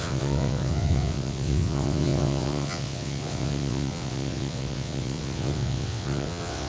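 A machine running with a steady low hum at one unchanging pitch, with a few fainter overtones above it.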